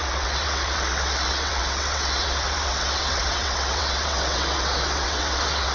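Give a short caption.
Wind buffeting the microphone.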